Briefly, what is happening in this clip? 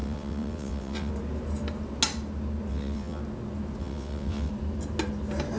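Kitchen sounds over a steady low hum: a few sharp clinks.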